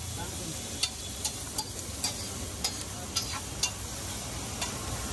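Metal spatula scraping and clinking against a large flat tawa griddle as a big heap of chopped onions is tossed and spread. Sharp clinks come irregularly, roughly two a second, over a steady sizzling hiss and a low rumble.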